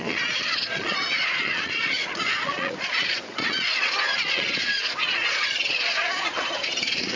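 A large flock of gulls calling over one another: a loud, dense, continuous din of overlapping squawks and cries, as they crowd and flap together on the water.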